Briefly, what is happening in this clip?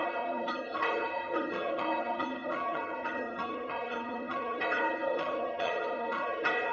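Swinging church bells, several ringing together at close range in the belfry: a steady, unbroken run of overlapping strikes, each stroke ringing on into the next.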